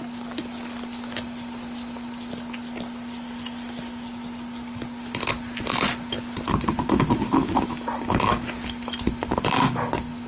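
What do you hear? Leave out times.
A blue heeler (Australian cattle dog) gnawing on a large meaty bone: irregular sharp crunches and scrapes of teeth on bone.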